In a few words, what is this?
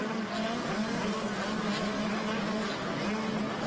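dirt bike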